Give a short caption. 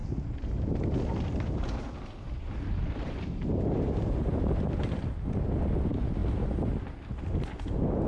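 Wind rushing over a helmet-mounted camera's microphone while a mountain bike rolls fast down a dirt trail, with tyre rumble and a few sharp clicks and rattles from the bike.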